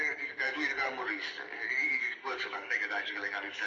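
Speech only: people talking in Italian in an old, thin-sounding recording.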